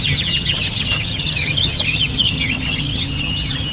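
Birds chirping and singing, with many quick overlapping calls, over a low rumble at the start. A faint steady hum comes in about halfway.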